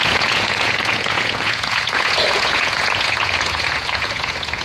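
A large audience of students applauding: dense, steady clapping that eases slightly near the end.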